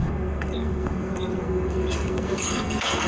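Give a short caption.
Clicks and knocks of a 12-volt truck battery being handled, carried by its handle and set down in the battery box.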